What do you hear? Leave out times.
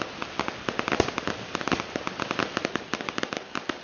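Aerial fireworks display: a dense, nearly continuous barrage of bangs and crackling from bursting shells.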